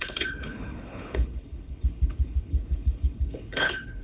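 Small hard clinks of watercolour half pans and paint tubes being picked up and set down. There are two pairs of clicks with a short ring after them, one just after the start and one near the end, and soft bumps in between.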